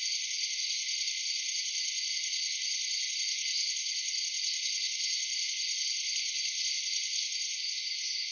Dekerta, Kraków, Poland - (834 AB) Night crickets only
Processed excerpt with a sound of a night crickets only.
AB stereo recording (17cm) made with Sennheiser MKH 8020 on Sound Devices Mix-Pre6 II.
województwo małopolskie, Polska, 30 July 2021, ~01:00